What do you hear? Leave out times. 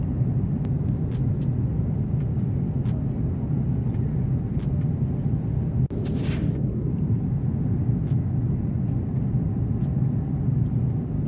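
Airliner cabin noise in flight: a steady, loud low rumble of the engines and airflow.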